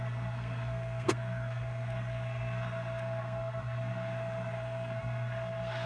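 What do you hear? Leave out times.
Hot air rework station blowing hot air onto a logic board to desolder a capacitor: a steady whirring hiss with a constant faint whine.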